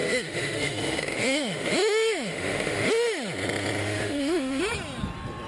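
Nitro two-stroke engine of a Traxxas Jato 3.3 RC truck running and being blipped: the revs shoot up and drop back four times in quick succession, then waver at a lower speed near the end.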